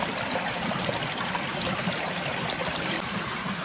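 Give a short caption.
Small forest stream trickling and flowing steadily.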